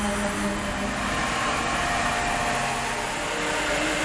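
Engine of a self-loading concrete mixer running steadily, with a steady hum whose pitch shifts a few times.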